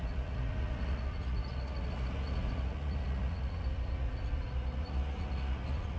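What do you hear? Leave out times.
Cab noise in a 2010 Pierce Velocity fire engine under way: its 470 hp Detroit Series 60 diesel runs steadily over road noise, with a faint whine that slowly falls in pitch.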